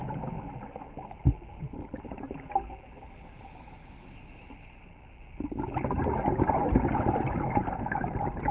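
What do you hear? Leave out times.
Scuba regulator breathing underwater.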